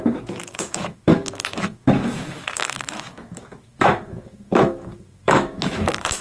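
Fluffy blue foam slime with foam beads being pressed, folded and squeezed by hand, giving an irregular run of sharp pops and crackles.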